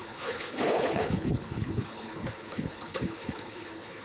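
Small metal clicks and knocks at irregular intervals as an adapter and holding mould are fitted into the drill chuck on a stopped polishing motor's shaft. A louder handling noise comes about a second in, over a faint steady hum.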